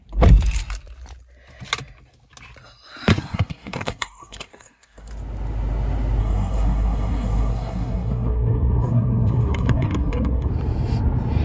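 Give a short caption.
Keys jangling and scattered handling clicks inside a car.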